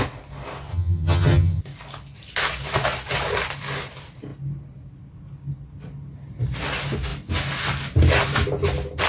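Plastic cling film crinkling and rustling as dough wrapped in it is gathered and pressed by hand, with a low knock about one and a half seconds in and a quieter pause in the middle.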